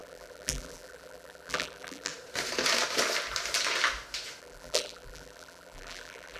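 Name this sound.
paper bag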